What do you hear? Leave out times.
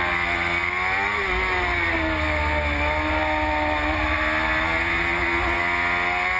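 BMW S1000RR superstock's inline-four engine at racing speed, heard from on the bike with wind rush.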